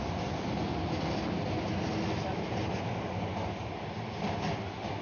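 Osaka subway train running, heard from inside the car: a steady noise of wheels on track, with a couple of sharp clacks about four and a half seconds in, growing a little quieter near the end.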